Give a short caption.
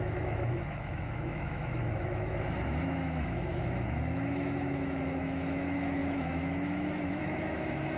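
Heavy diesel engines of a mud-stuck tracked John Deere 8410 and the Kirovets K-701 towing it, running hard under load.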